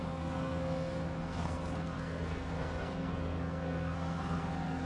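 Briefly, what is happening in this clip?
Engine running steadily: a constant low drone with several fixed tones over it.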